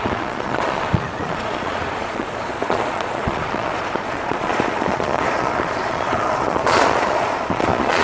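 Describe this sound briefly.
Fireworks and firecrackers going off: scattered single bangs.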